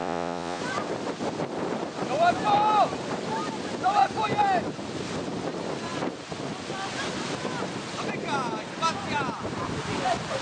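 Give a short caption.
Wind buffeting the microphone, a steady rumbling noise throughout.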